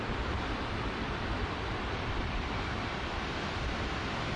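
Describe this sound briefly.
Steady wind on the microphone over the continuous wash of sea surf on a rocky shore.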